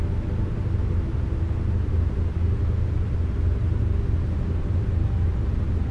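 Isochronic-tone meditation soundtrack: a loud, steady low rumbling tone pulsing rapidly, with faint held chord tones above it.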